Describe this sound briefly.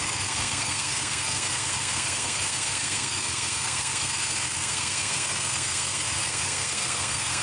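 Large band saw running steadily while resawing albasia (sengon) timber into boards. A constant machine hum runs under the hiss of the blade cutting the wood.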